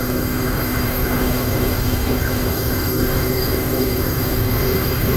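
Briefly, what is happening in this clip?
Helicopter engine and rotor noise heard on board in flight: a steady low rumble with a constant hum.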